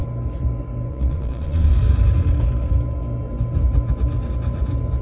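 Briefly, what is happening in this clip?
Graphite pencil scratching across paper in a run of short, uneven strokes as an outline is drawn.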